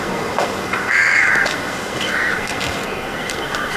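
A crow cawing: one loud caw about a second in, and a shorter, fainter one about a second later.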